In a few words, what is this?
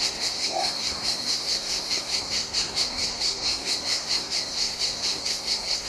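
cicada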